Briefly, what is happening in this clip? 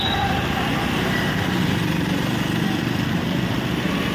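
Roadside traffic on a wet road: vehicles passing with a steady low rumble and tyre noise.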